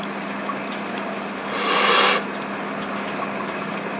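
Steady low background hiss with a faint hum, and a soft rushing hiss that swells for under a second about two seconds in.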